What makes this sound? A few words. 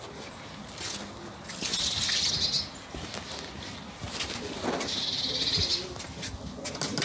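pigeon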